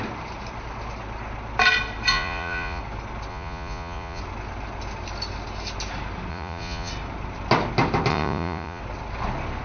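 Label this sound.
engine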